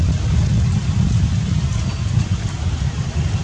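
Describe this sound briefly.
Steady rain falling, an even hiss with a few faint drop ticks, over a low rumble of wind on the microphone.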